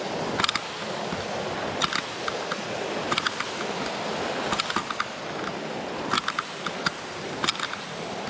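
Footsteps crunching on a dirt and gravel trail, a sharp step every half second to a second, over the steady rush of a creek.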